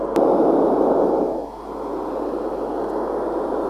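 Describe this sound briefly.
Steady hiss of test noise played through a smartphone's speaker, held close to the microphone and moved around it, so the level swells and sags.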